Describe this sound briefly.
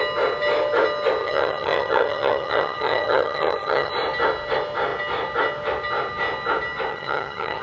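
O-gauge model of a Union Pacific 844 steam locomotive running past, its onboard sound system giving a steady rhythmic steam chuffing with hiss and a few steady tones underneath.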